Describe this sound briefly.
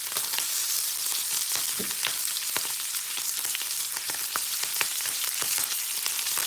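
Lamb chops frying in hot butter in a pan: a steady sizzle with many small crackles and spits, as fresh purple sprouting broccoli is piled into the pan on top of them.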